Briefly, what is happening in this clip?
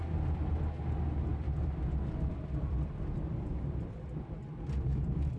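Cabin noise of a 1977 Honda Civic CVCC hatchback on the move: a steady low engine and road rumble as the car slows from highway speed.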